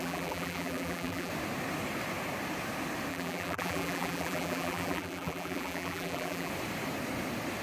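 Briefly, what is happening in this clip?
Ocean surf washing onto a shore.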